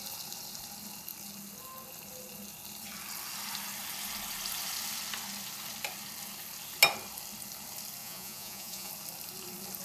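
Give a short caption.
Carrot bonda batter sizzling as spoonfuls fry in hot coconut oil in a non-stick pan.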